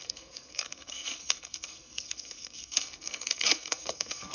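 Wrapper of a trading-card pack crinkling and tearing as it is ripped open by hand, in irregular crackles that are loudest about three and a half seconds in.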